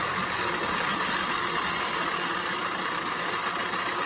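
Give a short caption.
1999 Tohatsu 3.5 hp two-stroke outboard running, struggling at tickover, its pitch rising and falling a few times as the throttle is opened and closed.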